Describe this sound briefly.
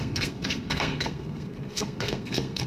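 Ferenc Pinter tarot deck being shuffled by hand: quick clusters of sharp card snaps and slaps, starting and pausing again and again.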